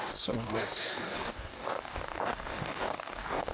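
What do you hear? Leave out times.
Footsteps crunching in snow at an irregular walking pace.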